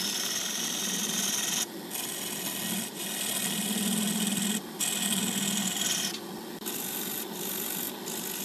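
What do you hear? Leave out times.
Wood lathe spinning a segmented vase of glued light and reddish wood while a turning tool cuts it, a steady scraping hiss of shavings coming off with many brief breaks.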